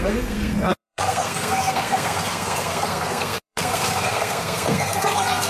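Butane kitchen torch running with a steady hiss as it caramelizes the sugar on crème brûlée, over restaurant chatter. The sound cuts to silence twice, briefly.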